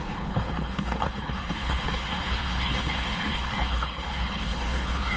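Steady, loud rush and rumble of airflow around the cockpit canopy of a glider in aerobatic flight, with a few light clicks and knocks.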